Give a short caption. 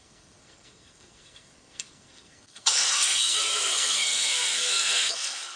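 A few faint handling clicks.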